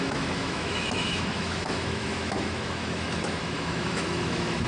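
Footsteps in sandals climbing carpeted stairs: about seven sharp slaps, roughly one every three-quarters of a second, over a low steady hum.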